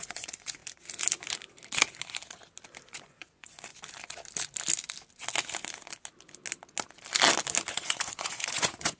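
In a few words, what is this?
card pack wrapper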